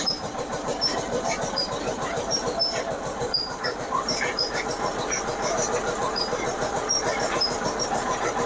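Mustard oil expeller (screw-press kolhu) running steadily while it presses mustard seed, an even fast mechanical chatter.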